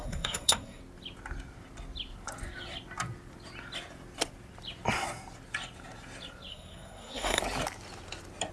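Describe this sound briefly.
Hand tools working on a VW T4's metal bumper mounting bracket.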